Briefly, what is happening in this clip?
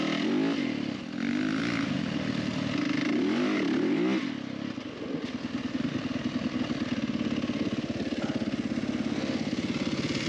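Yamaha 450 four-stroke single-cylinder dirt bike engine being ridden hard on a dirt trail.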